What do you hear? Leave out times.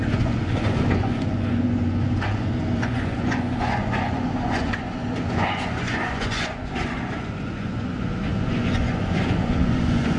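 Hydraulic excavator's diesel engine running steadily while its arm tears into a shingled roof, with repeated cracking and splintering of wood and roofing.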